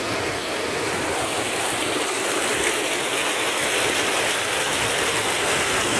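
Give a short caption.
Steady rush of muddy floodwater from a breached irrigation canal running across a field. A low buffeting, like wind on the microphone, fills the first moment before the shot changes.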